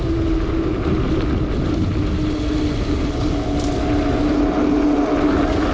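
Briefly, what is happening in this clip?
Bafang BBSHD mid-drive e-bike motor whining steadily under throttle, its pitch drifting slowly up and down with speed, over wind rumble on the microphone and tyre noise on the dirt trail.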